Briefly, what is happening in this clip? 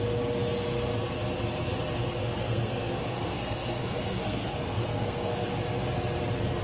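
Steady hum of running machinery.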